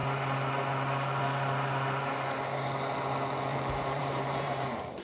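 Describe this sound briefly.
KitchenAid countertop blender running at a steady speed, blending crushed ice, cream, liqueurs and crushed Oreo cookies into a smooth cocktail mix.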